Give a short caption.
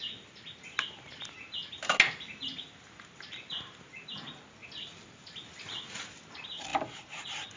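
Kitchen knife chopping on a wooden cutting board.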